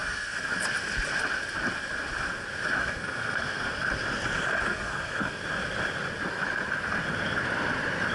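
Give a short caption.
Water rushing and splashing against a windsurf board sailing across lake chop.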